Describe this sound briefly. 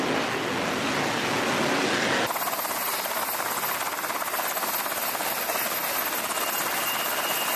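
F-35C Lightning II jet engines, Pratt & Whitney F135 turbofans, running on an aircraft carrier flight deck: a loud, steady rush of jet noise with a high turbine whine that rises and falls several times.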